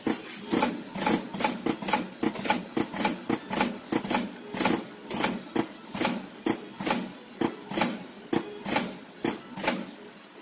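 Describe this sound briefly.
Automatic drinking straw applicator machine running.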